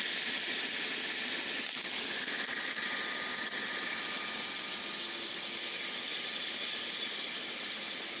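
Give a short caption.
Irrigation water-pump motor running with a steady hissing whine.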